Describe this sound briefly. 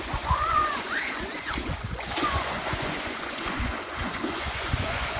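Small waves washing onto a sandy shore, with wind buffeting the microphone in low rumbles.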